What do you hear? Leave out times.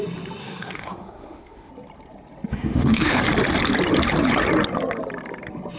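Scuba diver breathing through a regulator underwater, recorded in a GoPro HD2's waterproof housing.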